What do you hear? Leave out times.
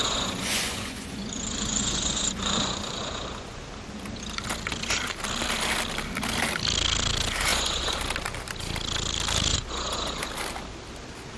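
Domestic cat purring steadily while held and stroked.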